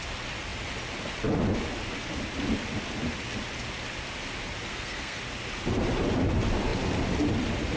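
Heavy rain falling steadily, with two deep thunder strikes: a sudden crack about a second in followed by a brief rumble, then a longer, louder peal from about five and a half seconds in that keeps rumbling as it slowly fades.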